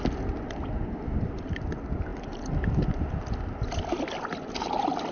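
Wind rumbling on the microphone, with scattered light clicks and small splashes; the rumble drops away about three and a half seconds in.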